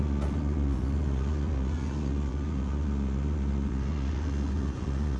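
Kubota B2601 compact tractor's three-cylinder diesel engine running steadily as the tractor drives along a forest trail.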